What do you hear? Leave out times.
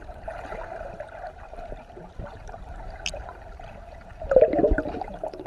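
Water splashing and sloshing around a hand-held action camera at the snorkelling surface.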